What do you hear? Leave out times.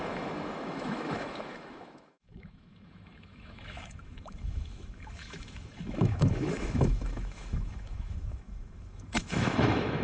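Whitewater rapids rushing around a kayak, with wind buffeting the microphone.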